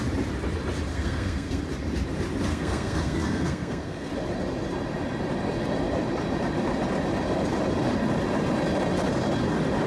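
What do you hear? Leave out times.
Freight train rolling past, its car wheels clicking and rumbling over the rails in a steady stream.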